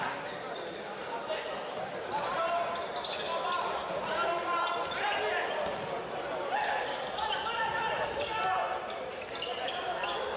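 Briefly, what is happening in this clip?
A futsal ball being kicked and bouncing on a wooden indoor court, among players' shouts and calls that echo around a large sports hall.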